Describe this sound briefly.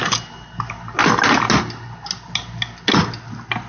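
Metal hand tools clinking and clattering against each other and the steel toolbox drawer as they are handled and shifted.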